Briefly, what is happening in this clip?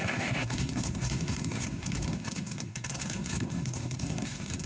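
Antique stationary engines running and driving a grain mill with a shaking screen: a fast rhythmic clatter with a high steady whine.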